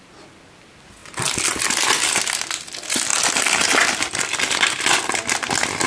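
Foil wrapper of a Panini FIFA 365 trading-card packet crinkling and crackling as it is handled and opened. It starts about a second in, with dense crackles to the end.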